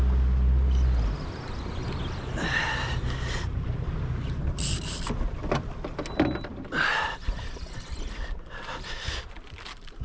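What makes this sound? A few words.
trolling motor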